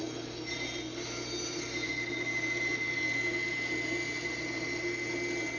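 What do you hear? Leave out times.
Band saw with a narrow 3/16-inch blade running and cutting through a block of spalted wood, over a steady motor hum. A high whine from the cut comes and goes.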